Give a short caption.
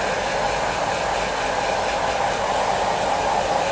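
Handheld hair dryer running steadily.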